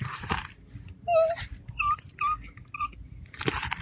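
Plastic binder sleeve pages crinkling as a page of cards is turned, once at the start and again near the end. In between come a few short high-pitched tones.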